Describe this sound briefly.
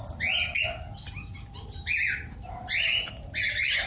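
Small birds chirping.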